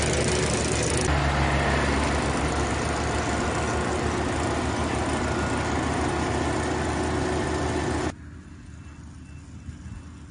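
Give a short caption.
Yanmar rice combine harvester running close by, a loud steady engine hum mixed with the noise of its working machinery.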